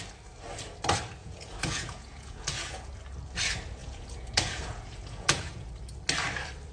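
Metal tongs tossing spaghetti in a stainless steel frying pan, clinking and scraping against the pan about once a second.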